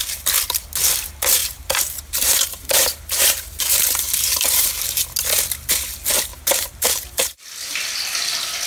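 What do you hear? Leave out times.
A hand-held stone pounding whole sea urchins in an aluminium pot, crushing their spiny shells.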